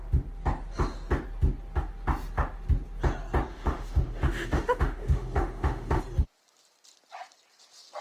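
A small dog breathing hard in quick, even pants, about three a second. It cuts off abruptly about six seconds in, and only faint sound follows.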